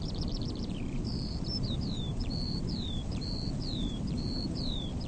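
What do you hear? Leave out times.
Eurasian skylark singing.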